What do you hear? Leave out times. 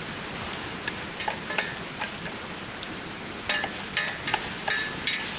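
Rice, ginger and sesame oil frying in a metal pot over a wood campfire, sizzling with sharp pops.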